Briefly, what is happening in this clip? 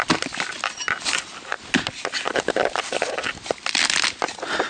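Rotten wood being chopped and torn apart with a hatchet: an irregular run of cracks, crunches and tearing of soft, punky wood and bark.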